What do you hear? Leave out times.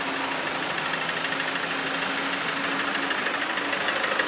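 A motor vehicle's engine running close by with a steady low hum, over a dense hiss of street noise.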